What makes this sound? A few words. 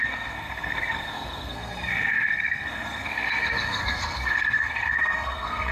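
frog calls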